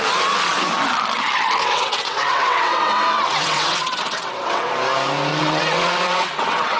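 Rally car passing at speed, its engine revving hard and changing pitch through gear changes, with the tyres squealing as it slides through the corner about two and a half to three and a half seconds in. The engine note then falls away as the car leaves.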